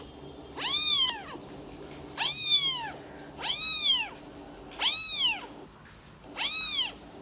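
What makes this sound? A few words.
cat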